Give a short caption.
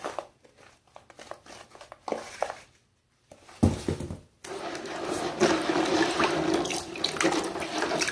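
Tap water running into a shallow plastic basin while a hand swishes and splashes the water over screwdriver bits to rinse them.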